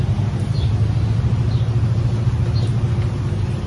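Steady low rumble with a few faint, short high chirps over it.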